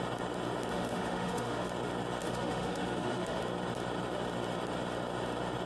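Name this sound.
static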